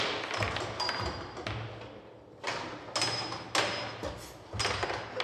Litvínov, Česká republika - playing kicker
more infos in czech:
Česko, European Union, 26 May 2013, ~15:00